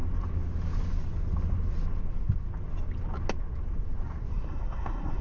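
GMC pickup carrying a pop-up truck camper driving slowly over a rocky, washboarded dirt road: steady low engine and road rumble with a few sharp knocks, the loudest about three seconds in.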